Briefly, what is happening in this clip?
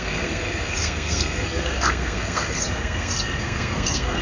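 Street ambience.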